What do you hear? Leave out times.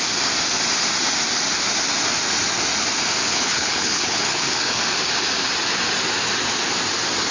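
A steady, even hiss like static, with no tune or voices in it.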